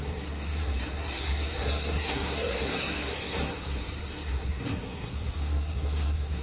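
Fairground background noise: a steady low rumble with scattered clicks and knocks throughout.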